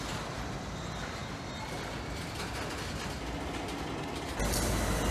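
Freight cars of a slowly moving train rolling past, a steady low rumble. About four and a half seconds in it jumps to a louder, deeper rumble with faint, thin, high wheel-squeal tones.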